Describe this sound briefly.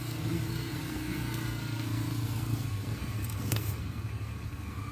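A steady low mechanical hum.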